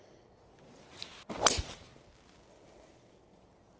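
Golf club swishing on the downswing, then a single sharp, crisp strike as a fairway wood hits the ball about one and a half seconds in, with a short ringing tail.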